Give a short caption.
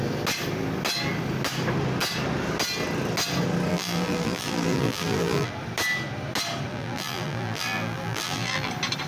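Steady hammer blows on a handled chisel held against a steel plate on an anvil.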